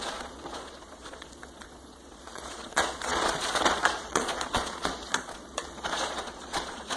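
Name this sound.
plastic tarp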